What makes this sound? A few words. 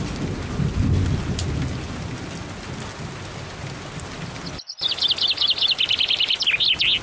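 thunderstorm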